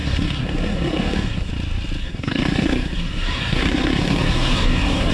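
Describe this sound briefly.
Yamaha YFZ450 quad's single-cylinder four-stroke engine running hard, its pitch rising and falling again and again as the throttle is opened and closed.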